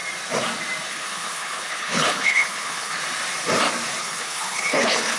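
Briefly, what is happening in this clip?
GWR King class steam locomotive 6024 King Edward I pulling away under load.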